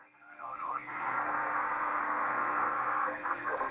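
Voice and static from a shortwave amateur radio transceiver tuned to the 20-metre phone band, heard through its narrow, thin-sounding receiver passband. A voice comes through briefly near the start, then a couple of seconds of band-noise hiss, then voices return near the end, over a steady low hum.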